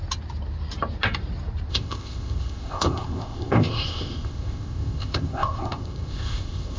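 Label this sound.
hand tools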